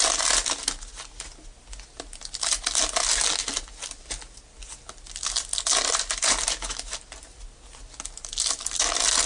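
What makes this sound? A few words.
card packs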